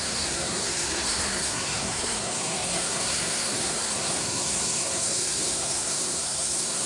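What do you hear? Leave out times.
Massey Ferguson 385 tractor's diesel engine working hard under a heavy towing load.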